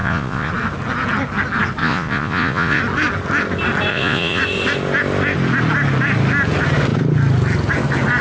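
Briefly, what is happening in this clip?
A large flock of domestic laying ducks quacking continuously, hundreds of calls overlapping into a dense, unbroken chorus.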